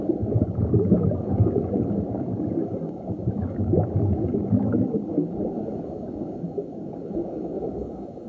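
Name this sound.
parrotfish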